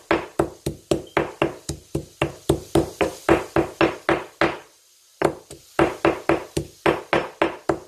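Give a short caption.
Fresh ginger being pounded in a mortar and pestle.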